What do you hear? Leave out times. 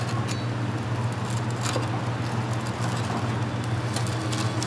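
Busy food-stall kitchen background.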